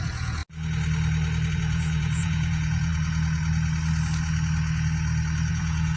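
Safari jeep's engine idling with a steady low hum, broken by a brief dropout about half a second in.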